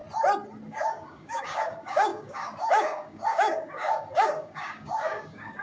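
Large dog barking over and over in a shelter kennel, about one bark every two-thirds of a second.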